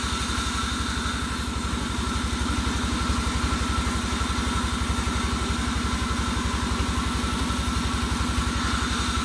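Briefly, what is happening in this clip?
Large vertical band saw running steadily while sawing a timber slab: a constant machine drone with steady high tones, changing little as the wood is fed through.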